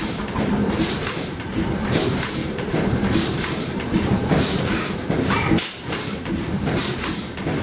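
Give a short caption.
Large old stationary engine running: a fast, even, rhythmic hiss and clatter.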